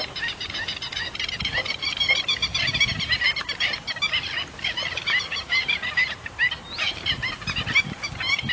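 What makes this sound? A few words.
stilt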